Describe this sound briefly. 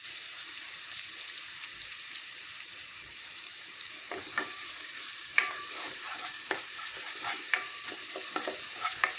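Chopped onions sizzling in hot oil in a nonstick pot, being fried to brown before the meat goes in. A wooden spatula scrapes and taps against the pan as they are stirred.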